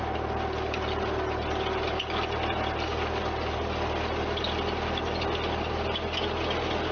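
1944 Ford 2N tractor's four-cylinder flathead engine running steadily as the tractor drives along, heard from the driver's seat.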